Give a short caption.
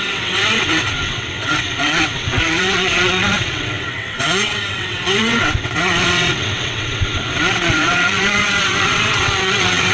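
KTM 125 two-stroke motocross engine racing, its pitch rising and falling over and over as the throttle is opened and shut through the corners and ruts. Sharp knocks from the bike hitting bumps come throughout, heard from a helmet camera.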